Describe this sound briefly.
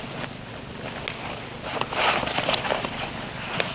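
Camping gear being handled at a backpack.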